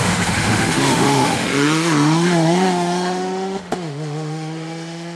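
A Mitsubishi Lancer Evolution rally car's turbocharged four-cylinder engine revving hard as it passes at speed, the pitch dipping and rising through quick gear changes. A short click comes about three and a half seconds in, then a steady engine note that fades as the car pulls away.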